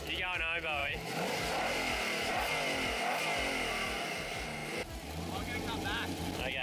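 A hot rod roadster's exposed carburetted engine is revved, its pitch sweeping up and down for a few seconds, then settles to a steady idle about four and a half seconds in.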